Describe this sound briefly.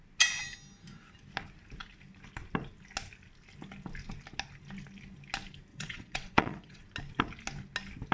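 A utensil stirring raw chicken pieces in a glass bowl to marinate them, with irregular clicks and clinks against the glass throughout.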